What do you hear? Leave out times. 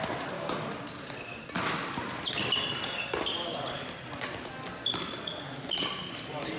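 Badminton rallies: a shuttlecock struck back and forth by rackets, sharp hits at irregular intervals echoing in a sports hall, with short squeaks of court shoes on the floor.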